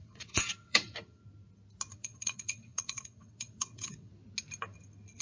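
Light glass clinks and taps: a copper wire and a small glass beaker of acetone being handled. One sharper clink that rings briefly comes near the start, then a scatter of small, faint ticks.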